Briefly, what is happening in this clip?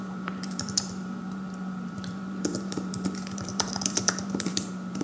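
Typing on a slim white computer keyboard.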